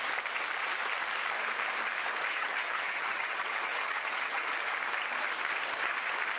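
Audience applause: many people clapping, dense and steady.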